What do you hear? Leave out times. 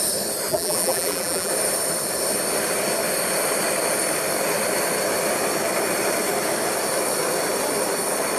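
Two propane torch burners firing into a small vortex-style furnace, a loud steady rushing hiss.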